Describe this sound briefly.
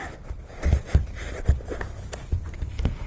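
Athletic shoes being handled on a tabletop as an insole is pushed in and the laces are worked: faint rustling with a few light knocks.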